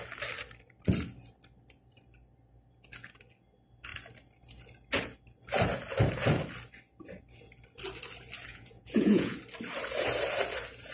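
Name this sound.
plastic bag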